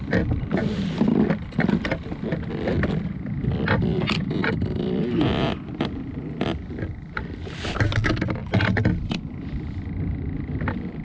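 Irregular clicks, knocks and rattles of gear being handled aboard a plastic kayak, over a low steady rumble; the knocking dies away about nine seconds in, leaving the rumble and a faint steady high tone.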